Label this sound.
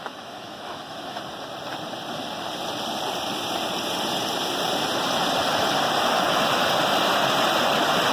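stream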